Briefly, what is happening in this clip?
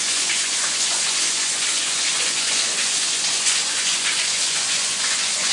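Heavy rain falling steadily, with a stream of runoff pouring off the roof edge and splashing onto the paving below.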